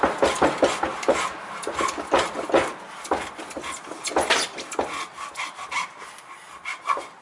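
Hand hacksaw cutting a pipe held in a bench vise: quick back-and-forth rasping strokes, about three a second, growing softer and more spaced out in the second half.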